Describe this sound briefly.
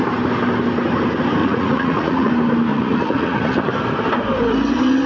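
Caterpillar D6R XL bulldozer's diesel engine running hard.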